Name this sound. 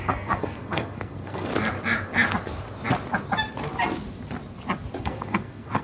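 duck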